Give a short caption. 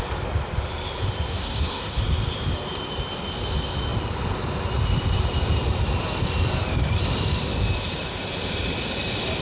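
The Schubeler 120 mm electric ducted fan of an Avanti XS RC jet whining at low throttle while taxiing.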